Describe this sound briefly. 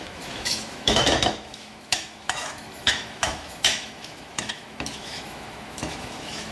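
Slotted stainless-steel spatula stirring and scraping a thick, nearly dry wheat rava sweet around a stainless-steel kadai: repeated irregular scrapes and clinks of metal on metal.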